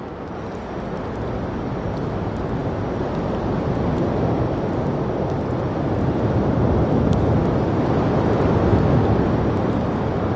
Avaiki Cave, Makefu, Niue - Avaiki Cave Atmos
June 2012